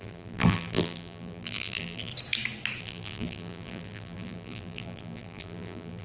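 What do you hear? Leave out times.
Small metal parts of an FX Panthera air rifle's cocking assembly being handled.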